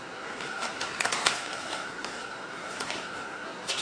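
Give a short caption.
Clear plastic zip bag being opened and handled: irregular crinkling and rustling with small clicks as the replacement watch strap, a little bag of pins and a paper leaflet are taken out. A faint steady high whine runs underneath.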